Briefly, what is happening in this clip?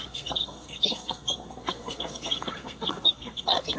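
A brood of chicks peeping continuously and high-pitched, with their mother hen giving short clucks now and then.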